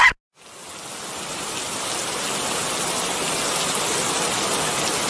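A Pomeranian whimpers and yips briefly at the start, then the sound cuts off suddenly. After a short gap, a steady hiss of running water from a shallow stream fades in and holds.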